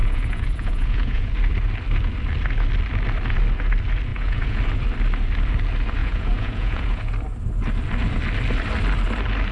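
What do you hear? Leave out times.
Wind rumbling on the microphone of a camera carried on a moving mountain bike, over the steady hiss of tyres rolling on a gravel path.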